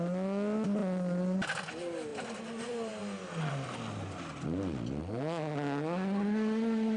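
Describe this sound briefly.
Rally car engine revving hard, its pitch repeatedly dropping and climbing again as the car brakes, changes gear and accelerates through a tight junction.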